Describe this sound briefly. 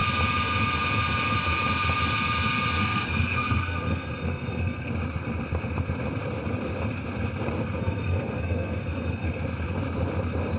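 Model train running on its track, heard from a car just behind the locomotive, with a steady rolling rumble.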